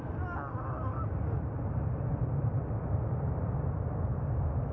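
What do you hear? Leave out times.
Airbus A330 jet engines rumbling as the airliner rolls out after landing.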